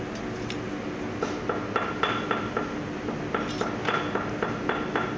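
Rapid metallic tapping, about three or four sharp ringing strikes a second, starting about a second in, over a steady machine hum.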